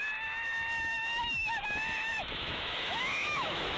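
A child's long, high-pitched scream held for about two and a half seconds, then a shorter rising-and-falling shout, as a big sea wave comes in. The rush of the breaking wave grows louder in the second half.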